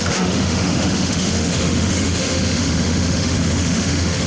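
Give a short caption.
Komatsu PC200 excavator's diesel engine working under load while its bucket dumps wet river sand and gravel into a dump truck.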